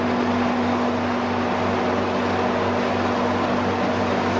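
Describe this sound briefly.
Steady, loud machinery drone of a working iron foundry, a fan-like rush with a steady hum under it, while molten iron is tapped and ladled.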